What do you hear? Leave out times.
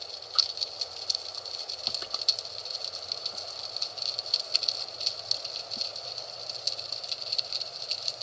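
Underwater ambience picked up through a camera housing: a steady hiss dotted with many small clicks and crackles.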